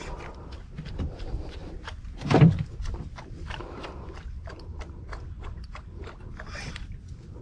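Small, irregular clicks and knocks of hands working a spinning reel and rod while playing a fish, with one louder bump about two seconds in.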